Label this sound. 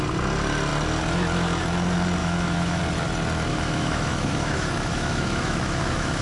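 ATV engine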